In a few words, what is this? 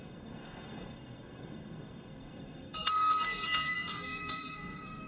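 bell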